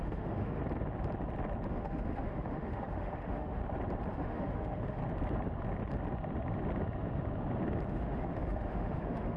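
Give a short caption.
Steady wind buffeting on a moving camera's microphone, mixed with tyres rumbling and rattling over a gravel track during a fast descent.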